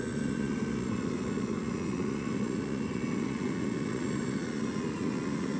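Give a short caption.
XCMG motor grader's diesel engine running steadily under load while the machine grades soil, a dense low drone with a thin high whine that wavers slightly in pitch.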